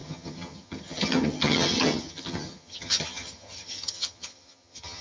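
Tumble dryer's top panel being slid back and lifted off the cabinet: a run of knocks and scraping, loudest about one and a half seconds in, then fainter handling.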